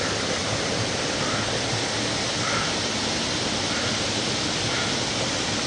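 Small forest waterfall and its stream of water rushing over rocks, a steady even hiss.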